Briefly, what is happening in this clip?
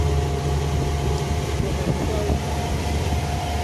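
Fishing boat's engine running steadily under way, over the rush of water from the wake.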